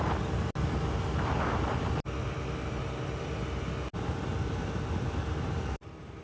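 Honda Activa 110cc single-cylinder scooter engine running at speed, about 75 km/h, with a steady drone under heavy wind rush on the microphone. The sound cuts out for an instant about five times, and near the end it steps down to a quieter engine and wind noise.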